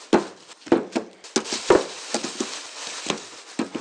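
Foil-wrapped blocks of butter set down and stacked one after another on a table: a series of soft, uneven knocks, with the wrappers crinkling as they are handled.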